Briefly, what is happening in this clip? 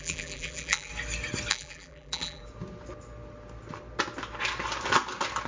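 A metal spoon stirring in a ceramic mixing bowl, clinking and scraping against its sides, first through thin liquid and later through thick cornbread batter.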